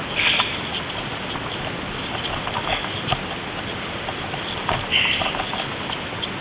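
Footsteps crunching in snow, with scattered small scuffs and clicks and two louder crunches, about half a second and four and a half seconds in.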